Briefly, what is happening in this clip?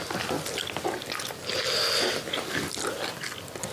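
Close-up eating sounds: mouths chewing big bites of biryani rice and shami kebab, with many short clicks and smacks.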